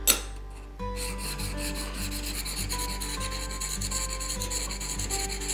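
Steel plane iron of a Stanley #1 bench plane being lapped flat by hand on the very coarse side of a wet diamond stone: a fast, even rasping scrub of back-and-forth strokes, starting about half a second in after a single click. The lapping takes the cup out of the blade's back.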